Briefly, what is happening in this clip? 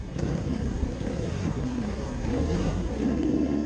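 KTM enduro dirt bike engine running under load, revving up and easing off again and again as the rider works the throttle.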